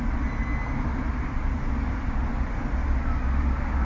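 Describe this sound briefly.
Steady low background rumble with a soft hiss, level and unbroken throughout.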